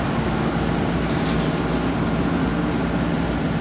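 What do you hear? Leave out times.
Car ferry's engines droning steadily on the crossing, a constant low hum over a fast, even throb.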